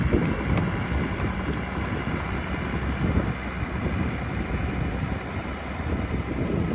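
Wind buffeting the microphone with a steady low rumble, over a large farm tractor's engine running.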